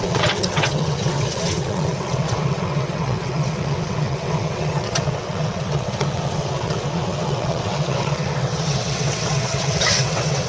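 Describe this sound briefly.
Steady rushing noise of wind and water aboard a sailing yacht on open water, with a few scattered sharp clicks and knocks.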